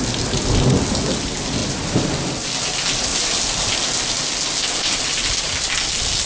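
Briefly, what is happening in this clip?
Monsoon thunderstorm.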